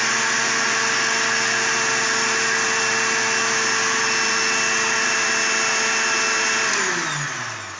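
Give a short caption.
Sujata electric blender motor running at a steady high speed, blending a thick avocado shake.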